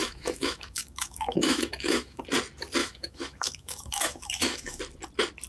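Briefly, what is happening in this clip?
Close-miked crunching and chewing of crisp, ribbed puffed snack sticks, in runs of crackly bites with short pauses between.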